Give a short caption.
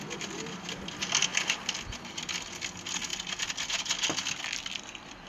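Plastic seasoning packet crinkling as it is squeezed and shaken, with seasoning pattering into a paper instant noodle cup.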